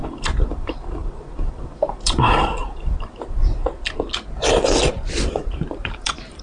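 Close-miked chewing of crunchy food, with scattered small crunches and two louder crunches, about two and a half seconds in and about four and a half seconds in.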